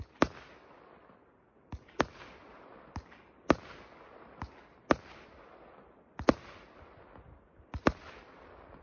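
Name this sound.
firework cake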